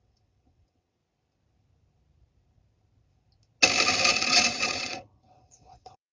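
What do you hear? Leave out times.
Hushed whispering between hunters.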